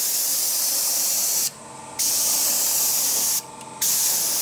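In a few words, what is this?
spray gun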